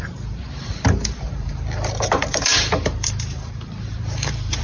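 Metal parts clinking and knocking a few times as a Ford 1710 tractor's hydraulic control valve assembly is worked off its housing by hand, with short ringing metallic tinkles among the knocks.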